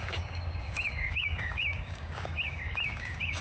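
A songbird singing a steady series of short, clear up-and-down whistled notes, about two a second, over a low background rumble.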